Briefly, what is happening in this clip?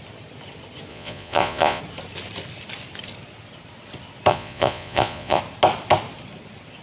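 Machete blade chopping into a wooden stick, sharp wooden knocks in short clusters of two to six strokes with pauses between, as the stick is cut and shaped.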